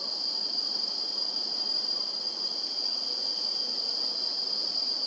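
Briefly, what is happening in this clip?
Steady, high-pitched insect chorus: an unbroken buzzing drone that holds one pitch without pauses.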